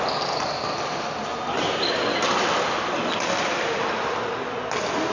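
Badminton rackets striking a shuttlecock during a rally: three sharp hits about a second and a half apart, over the hum of a large echoing hall.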